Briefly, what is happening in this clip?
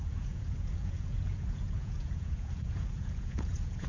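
Steady low rumble of wind buffeting the microphone over the flow of a small ditch.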